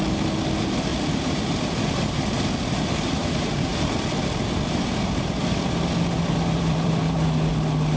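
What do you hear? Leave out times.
A Corvette's engine and road noise heard inside the cabin at speed on the track.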